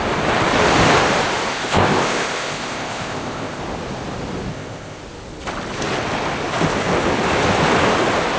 午沙港, Beigan Township - At the beach
Sound wave, In the beach
Zoom H6 +Rode NT4